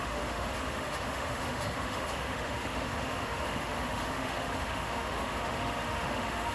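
Sapporo subway train running between stations, heard inside the car: the steady rumble and hiss of the rubber-tyred train under way. A faint steady whine comes in near the end.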